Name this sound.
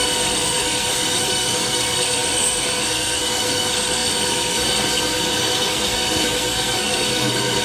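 metal lathe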